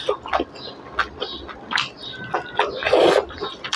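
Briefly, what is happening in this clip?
Close-up chewing and wet mouth smacking of a person eating beef innards and rice by hand.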